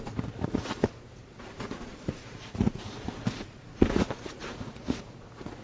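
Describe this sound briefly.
Footsteps in snow: boots stepping through snow in an uneven walking rhythm.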